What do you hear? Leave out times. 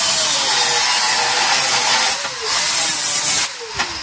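Handheld angle grinder running on a steel-tube frame in several long bursts, its pitch dipping and recovering as the disc bears on the metal.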